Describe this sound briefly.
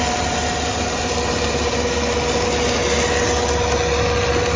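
Corn chip stick extruder and its drive motors running steadily: a constant mechanical hum with several steady whining tones over it.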